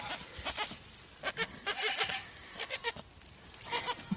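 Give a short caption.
Newborn Angora kid goat moving about in straw bedding.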